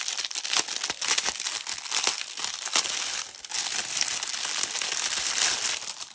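Clear plastic bag of diamond painting drill packets crinkling as it is handled and turned over in the hands, with many small crackles. It goes quieter near the end, where there is a single soft knock.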